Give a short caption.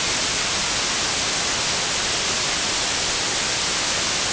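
Loud, steady static: an even hiss of white noise, strongest in the high range, with nothing else in it.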